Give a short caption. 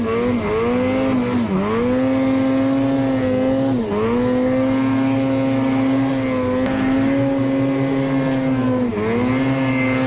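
Mountain snowmobile's two-stroke engine held at high revs as the sled ploughs through deep powder, with several quick throttle chops where the revs dip and climb straight back.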